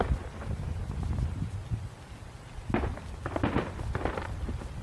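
Distant aerial fireworks shells bursting: a few quick pops at the start over a low rumble, a sharp bang about three seconds in, then two more bangs close together and a short crackle.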